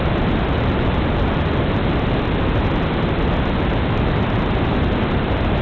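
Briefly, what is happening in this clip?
Steady, loud static hiss from an analog FPV video receiver picking up no signal, unchanging throughout.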